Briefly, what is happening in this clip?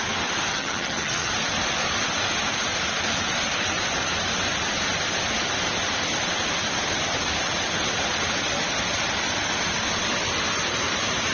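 Steady rushing noise with no distinct events, like rain or running water.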